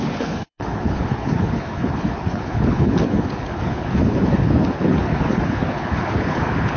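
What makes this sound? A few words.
traffic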